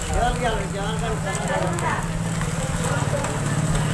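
Indistinct chatter of several people talking in the background, over a steady low hum.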